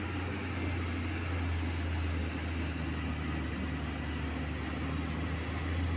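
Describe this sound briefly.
Tata Prima tipper truck's diesel engine running steadily under load, heard from inside the cab with a deep, even hum.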